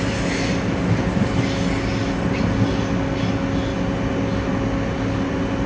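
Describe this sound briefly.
Electric regional train moving off along the line.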